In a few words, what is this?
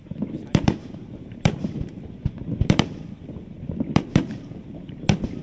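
fireworks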